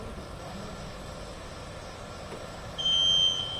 Soundscapes > Urban
antennas day ambience and movement
Northern Cross Radio Telescope ambience recorded with zoom h6 at Medicina Radio Observatory
day, antennas, telescope, ambience